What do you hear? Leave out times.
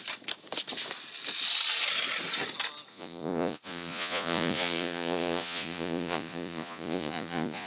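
Skateboard wheels rolling on concrete with repeated sharp clacks and slaps of the board popping and landing, among people's voices.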